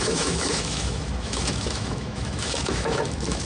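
Thin plastic wrap rustling and crinkling as it is pulled off a fiberglass cowling, with short crackles every second or so.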